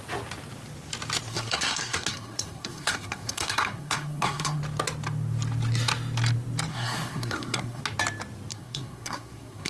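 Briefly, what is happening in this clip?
Irregular small clicks and light plastic rattles of hands handling a portable CD player, with a low hum that comes and goes underneath.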